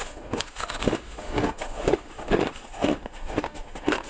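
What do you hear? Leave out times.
Shaved ice being eaten close to a clip-on microphone: a metal spoon scrapes and clinks against glass bowls, and frozen shaved ice crunches and crackles as it is bitten and chewed, in a dense, rapid run of crisp clicks.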